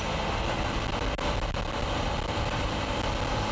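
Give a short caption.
Motorcycle cruising steadily at expressway speed: a constant engine note buried under heavy wind rush on the rider's camera microphone.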